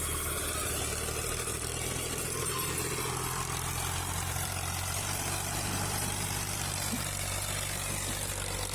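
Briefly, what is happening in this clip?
Fiat/New Holland farm tractor's diesel engine running steadily while pulling a trolley heavily loaded with sugarcane, its note shifting in pitch a few times.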